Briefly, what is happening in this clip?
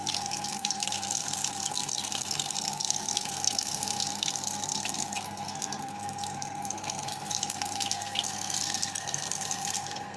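Hot water running steadily from a tap and splashing over an arm, with irregular small splashes and drips and a steady hum underneath.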